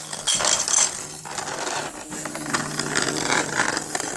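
Plastic clicks and clatter from a toy hamster playset being worked by hand: two sharp clacks about half a second and a second in, then a light ongoing rattle.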